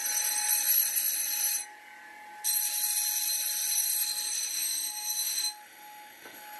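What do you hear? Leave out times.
An old double-wheel bench grinder with 125 mm stones runs with a steady hum.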